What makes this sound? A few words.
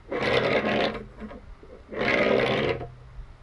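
scrape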